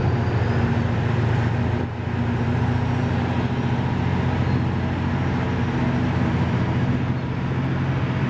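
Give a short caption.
GO Transit diesel locomotive 648 running steadily at the platform.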